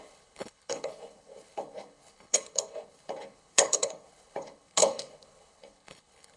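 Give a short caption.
Spanner working the bolts that hold the hydraulic pump on a Hanomag R16 tractor's engine.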